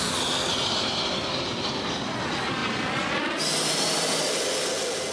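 Steady jet engine noise from F/A-18 Hornet fighters, its tone changing abruptly about three and a half seconds in.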